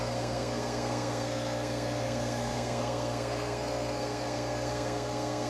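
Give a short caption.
Little Wonder Optimax walk-behind blower running steadily: an even engine hum under a constant rush of air from the fan, with no change in speed.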